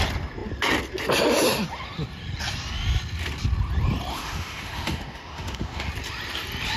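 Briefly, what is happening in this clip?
Brushless electric RC monster trucks (Traxxas Stampede 4x4) driving on concrete: the motor whine rises and falls as they throttle up and off, over tyre noise on the pavement. A few sharp knocks come from the trucks hitting and landing on the ramps.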